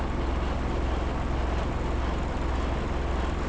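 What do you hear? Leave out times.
Interior of a Scania CN270UB city bus under way: steady low drone of its diesel engine with road and body noise.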